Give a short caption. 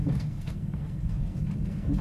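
Train running noise heard inside a passenger car: a steady low rumble with scattered short clacks and knocks from the wheels and car body. It grows gradually quieter.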